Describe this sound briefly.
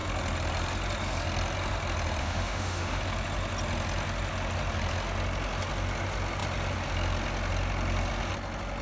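Diesel engine of heavy earthmoving machinery running steadily, with a deep low rumble underneath.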